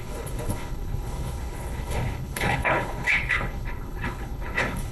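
Light handling noises and scattered clicks as a microwave oven's high-voltage capacitor is pushed into its sheet-metal retaining bracket. The loudest clunk comes about three seconds in.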